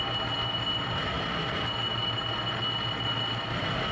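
South Bend metal lathe running during a thread-cutting pass: steady machine noise with a constant high whine.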